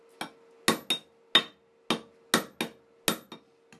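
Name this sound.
hammer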